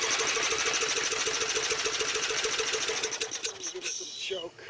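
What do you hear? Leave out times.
A 13 hp Briggs & Stratton engine on a Craftsman II riding mower is being electric-started.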